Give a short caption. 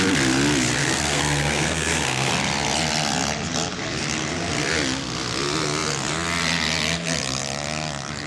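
450cc motocross bikes racing past, their engines revving up and down through throttle and gear changes, pitch rising and falling continuously.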